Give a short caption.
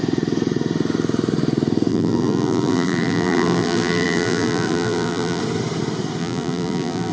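A motor vehicle passing.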